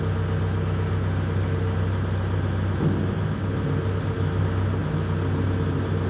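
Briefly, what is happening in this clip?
Compact tractor's engine idling steadily with a constant low drone.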